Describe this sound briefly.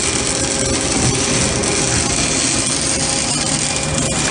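Automatic pipe welding machine (mechanized MIG) laying a girth weld: steady hiss and crackle of the arc over a constant machinery hum.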